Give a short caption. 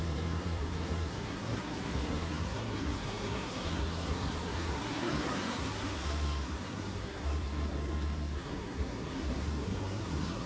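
Surf breaking and washing up a sandy beach in slow, repeating swells, with wind buffeting the microphone in gusts.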